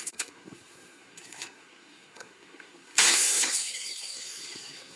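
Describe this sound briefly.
Miter saw chopping through a wooden board.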